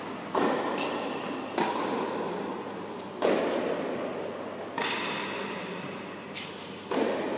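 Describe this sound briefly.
Tennis rally.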